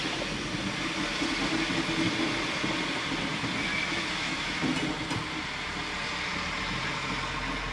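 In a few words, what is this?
train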